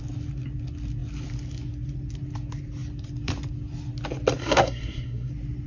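Paper being handled: faint rustles and small ticks, with a short louder rustle about three and a half seconds in and a louder cluster of rustling just after five seconds, over a steady low hum.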